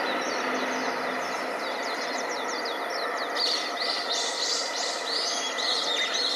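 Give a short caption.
Small birds chirping in quick repeated runs over a steady background hum.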